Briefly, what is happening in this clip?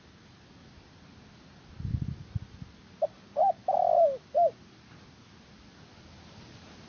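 Spotted dove cooing.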